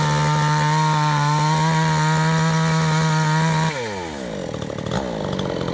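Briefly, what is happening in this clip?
Tokai two-stroke chainsaw idling.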